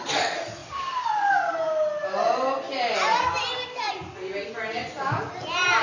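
Young children's voices chattering and calling out, overlapping and unclear, with one long drawn-out voice gliding down in pitch about half a second in.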